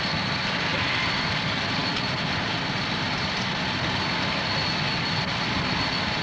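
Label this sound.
aircraft engine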